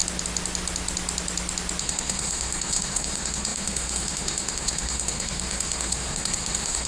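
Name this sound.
computer clicking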